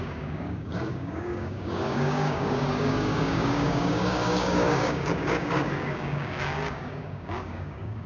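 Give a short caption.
Monster trucks' supercharged V8 engines racing, revving hard and easing off again and again, the pitch rising and falling.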